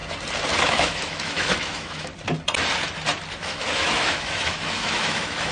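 Plastic packaging rustling and crinkling as it is pulled off a new cot mattress, in two long stretches with a short pause between them and a few sharp crackles.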